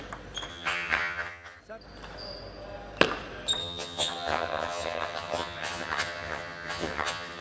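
Table tennis ball clicking off bats and bouncing on the table in quick irregular strokes during rallies, with short high squeaks of players' shoes on the court floor.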